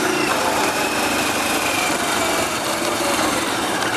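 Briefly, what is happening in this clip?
ATV engine running at a steady cruising speed while the machine is ridden along a gravel dirt road.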